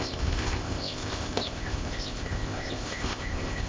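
Outdoor morning ambience: scattered short, high bird chirps over a steady low rumble.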